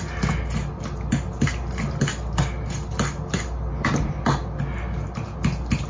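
Irregular light clicks and taps from food preparation at a kitchen counter, a few a second, with two louder knocks about four seconds in.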